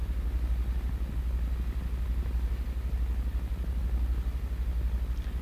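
Steady low hum with a faint hiss underneath, the background noise of an old film soundtrack between narration lines.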